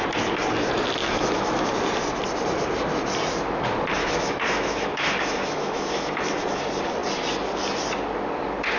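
Chalk writing on a chalkboard: faint scratching strokes with scattered sharp taps as the chalk strikes the board.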